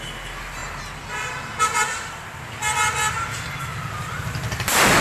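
Street traffic with a vehicle engine running throughout and car horns honking twice in the first half. Near the end comes the loudest sound: a sudden burst as a lit firecracker on the road starts going off.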